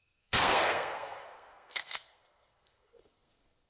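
A single shotgun blast about half a second in, very loud, its echo fading away through the woods over about a second and a half. Two quick sharp clicks follow about a second later.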